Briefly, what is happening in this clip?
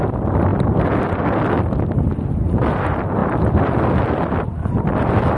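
Snowboard riding through deep powder snow, with wind rushing over the camera's microphone: a loud, steady rush of noise that dips briefly a few times.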